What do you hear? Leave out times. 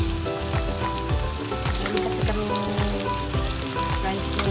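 Frying sizzle in a hot pan as cooked rice is spooned in from a bowl, with spoon-on-bowl scraping and stirring.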